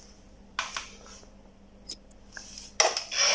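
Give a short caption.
Small objects being handled on a workbench: a few separate light clicks and knocks.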